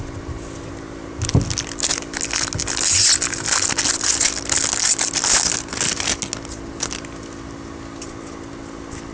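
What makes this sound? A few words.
foil wrapper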